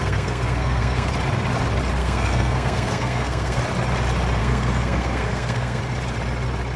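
A vehicle engine running steadily, a low hum under a steady hiss, fading out near the end.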